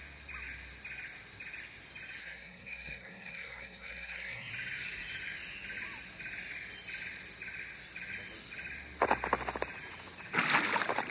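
Jungle insect chorus: a steady high-pitched trill with a slower chirping that pulses about three times a second. Two brief rustling sounds come near the end.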